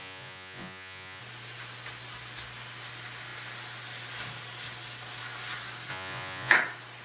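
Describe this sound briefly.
Pork and vegetables sizzling in a frying pan as they are stirred with a spatula.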